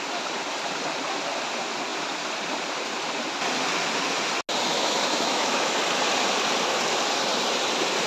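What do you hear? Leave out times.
Stream water rushing steadily over rock slabs and small cascades.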